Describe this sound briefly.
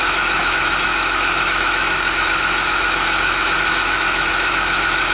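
Case IH Magnum 310 tractor's diesel engine idling steadily, heard close to its vertical exhaust stack.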